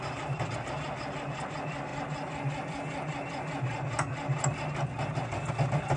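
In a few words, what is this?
tractor engine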